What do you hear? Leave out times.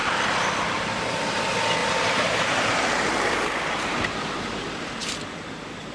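A vehicle passing by.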